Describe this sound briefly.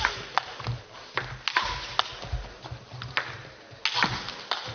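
Table tennis rally.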